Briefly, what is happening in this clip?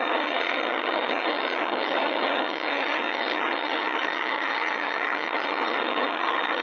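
Steady rush of aircraft engine noise heard through a narrow-band radio channel.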